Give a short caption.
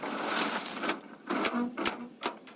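Rock and stone sliding and crashing out of a tipping dump truck bed: a run of sharp clattering knocks and longer rumbling rock slides. A truck engine runs underneath in places.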